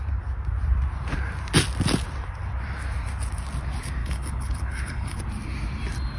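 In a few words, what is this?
soil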